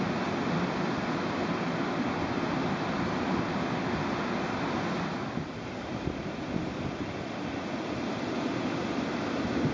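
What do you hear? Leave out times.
Small waves breaking and washing up the beach in a steady surf noise, with wind buffeting the microphone.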